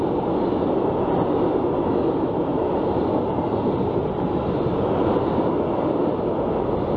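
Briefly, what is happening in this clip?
Freight train wagons passing close by at speed: a steady rumble and rattle of wheels on the rails.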